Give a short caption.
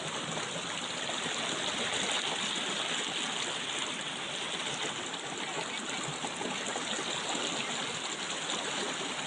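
River water rushing over and around rocks in shallow rapids below a weir: a steady, loud rush of fast-flowing water.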